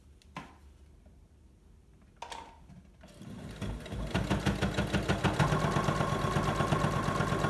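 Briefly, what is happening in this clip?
Electric sewing machine stitching through layered fabric.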